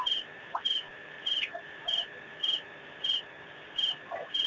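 A cricket chirping steadily, about two short chirps a second, over a constant thin high tone, with a few faint clicks.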